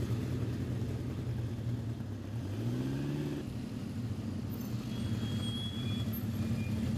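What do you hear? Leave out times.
Motorcycle engines running at low speed.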